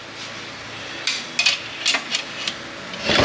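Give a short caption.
Stripped Ford AX4N transmission case being tipped and shifted on a metal bench: scattered metal clanks, knocks and short scrapes.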